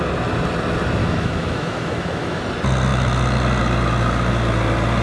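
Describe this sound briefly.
Kubota M6040 tractor's diesel engine running steadily under load while its rear rotary tiller churns wet paddy mud.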